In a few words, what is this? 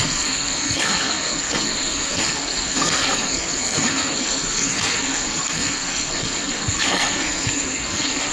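hoe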